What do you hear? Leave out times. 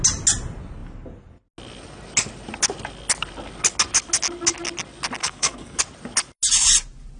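Hamster squeaking: many short, sharp, high-pitched squeaks in quick, irregular runs.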